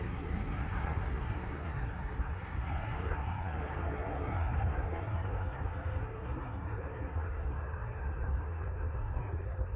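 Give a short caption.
Jet engines of a United Airlines Boeing 737 landing and rolling out.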